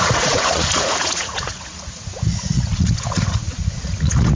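Splashing and sloshing of shallow muddy water as people wade and grope with their hands for fish, loudest in the first second and a half, then quieter, broken by low rumbles.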